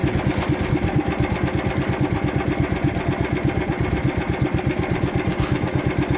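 Small engine of an outrigger fishing boat running steadily, with an even, rapid pulsing beat.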